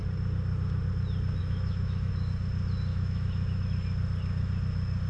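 Off-road vehicle's engine and drivetrain running steadily, a dense low rumble, with a thin, steady high-pitched tone above it.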